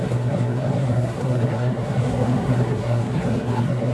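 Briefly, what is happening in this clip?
KiHa 40 diesel railcar under way: a steady, loud diesel engine drone mixed with wheel-on-rail running noise.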